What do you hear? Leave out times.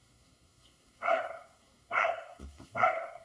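A 4½-week-old puppy barking in short, high yips, about ten of them.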